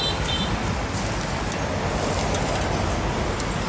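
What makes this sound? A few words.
traffic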